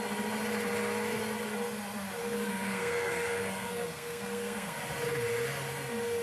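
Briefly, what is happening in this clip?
Bissell PowerGroom Helix upright vacuum cleaner running with a steady motor hum and whine while pushed back and forth over a rug, its loudness swelling and easing with the strokes. It is being run without its filters in.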